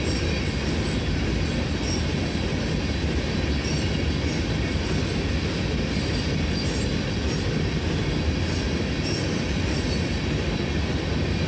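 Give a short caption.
Freight train passing a road crossing at speed, its wheels clattering over the rail joints.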